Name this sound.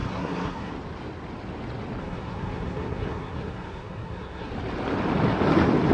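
waves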